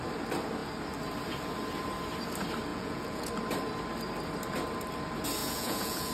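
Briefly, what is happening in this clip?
Water bottling and packing line running.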